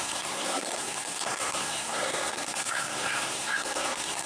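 Crackling rustles and sharp clicks in the grass around the downed wild turkey, with three short, quick calls from a bird about three seconds in.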